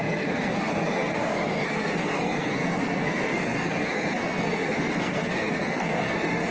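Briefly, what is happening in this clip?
Express passenger train rushing past at speed behind a WAP-7 electric locomotive: a loud, steady roar of coach wheels on the rails and rushing air.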